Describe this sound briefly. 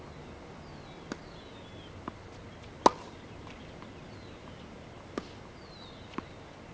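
Tennis balls struck with a racket and bouncing on a hard court.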